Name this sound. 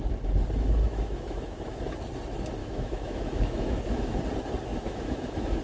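car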